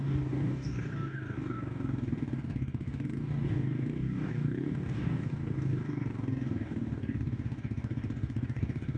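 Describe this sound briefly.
Motorcycle engine running steadily, its pitch holding nearly level with small shifts.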